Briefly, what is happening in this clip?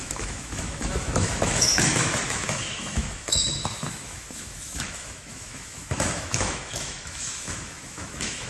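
Indoor football on a wooden gym floor: the ball thudding off feet and the floor, players' running footsteps and a few short shoe squeaks, echoing in the hall.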